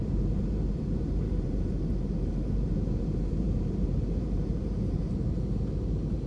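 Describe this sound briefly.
Steady roar of a jet airliner in flight heard from inside the cabin: deep, even engine and airflow noise.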